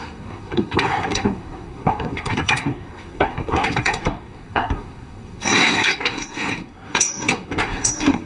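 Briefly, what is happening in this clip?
Irregular metal clinks, knocks and scraping as a steel axle stand is shuffled into place under a jacked-up car, with a brief metallic ring now and then.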